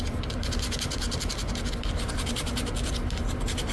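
A poker-chip-style scratcher scraping the coating off a scratch-off lottery ticket in rapid, even strokes.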